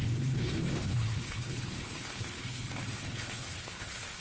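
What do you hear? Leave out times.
Mussels in their shells sizzling and steaming in a hot non-stick wok, a steady frying hiss.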